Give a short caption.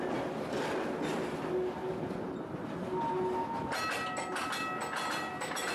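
Streetcar running along the rails: continuous wheel-on-rail noise and clatter, with a steady hum that drops in and out.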